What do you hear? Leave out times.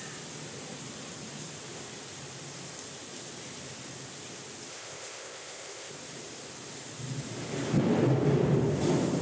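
Heavy rain falling steadily.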